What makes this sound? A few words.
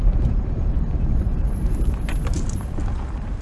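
car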